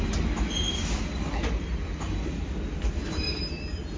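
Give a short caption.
Kishigawa Line electric train running with a steady low rumble.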